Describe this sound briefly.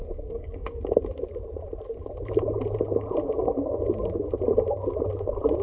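Muffled underwater sound of moving water, with faint scattered clicks throughout.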